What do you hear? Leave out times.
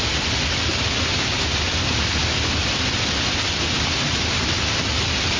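Steady, even rain-like hiss of wet snow falling and pattering on surfaces.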